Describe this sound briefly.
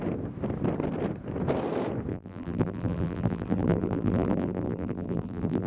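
Wind buffeting the camera's microphone: a loud, steady rumble with frequent brief dropouts.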